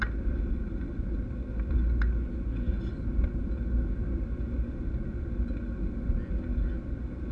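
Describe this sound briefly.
Mountain bike rolling along a concrete path: a steady low rumble of tyres and wind on the camera, with scattered light clicks and rattles from the bike.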